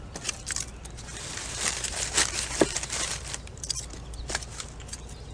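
Split birch kindling being laid into a fire pit: sharp wooden clicks and knocks as the pieces are set down, with crumpled newspaper rustling and crinkling, loudest about two seconds in.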